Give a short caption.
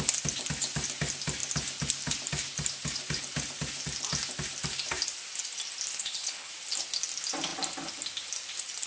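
Hands patting a ball of corn masa flat into a tortilla on a plastic sheet.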